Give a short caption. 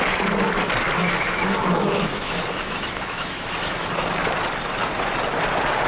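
Water splashing from a man swimming across a river while pushing a small log raft.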